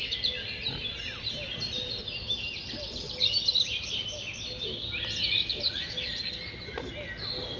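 Many small birds chirping at once: a dense, overlapping chatter of short high chirps that keeps on throughout.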